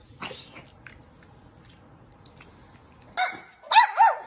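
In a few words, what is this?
dog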